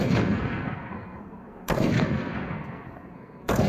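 Three rifle shots about two seconds apart, each followed by a long fading echo.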